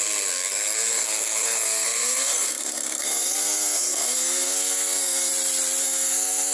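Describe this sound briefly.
Two-stroke chainsaw running at high throttle while ripping lengthwise along a log.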